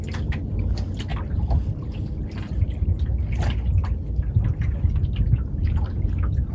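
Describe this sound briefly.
Water lapping and splashing irregularly against the hull of a small sailboat under sail, over a steady low rumble.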